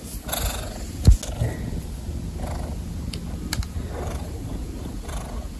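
Siamese cat purring as its head is stroked, a low steady rumble, with one sharp thump just over a second in.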